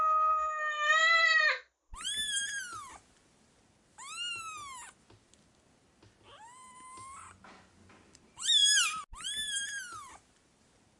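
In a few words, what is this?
cat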